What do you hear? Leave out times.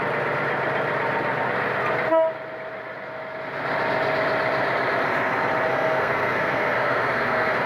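GM G22W diesel locomotive running loud under power as it pulls a passenger train away.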